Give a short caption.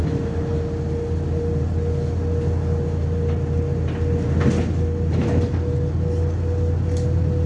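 Inside a moving MAZ-105 articulated city bus: the engine and drivetrain drone steadily under a constant whine.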